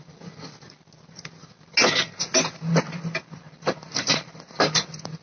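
Irregular knocks, clicks and scrapes, loudest about two seconds in and again around four to five seconds: boots stepping on timber planks on the ice while a rope is hauled in and coiled.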